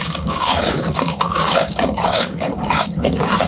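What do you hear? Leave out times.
Close-miked eating sounds: wet, soft chewing and biting of chili cheese fries and burger, with small clicks and smacks.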